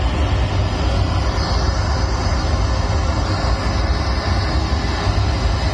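Pink noise test signal played loud through a sound-system speaker stack, a bass box with a top cabinet, for tuning: a steady, even hiss with a heavy low rumble.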